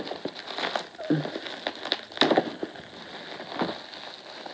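Parcel packaging being handled and cut open: rustling and crinkling with irregular clicks and taps, the loudest about two and a half seconds in.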